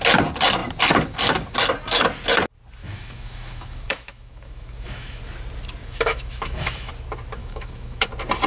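A quarter-inch drive ratchet with a swivel-head socket clicking at about four clicks a second as it backs out an 8 mm bolt, then stopping about two and a half seconds in. After that there is a low steady hum with a few scattered clicks.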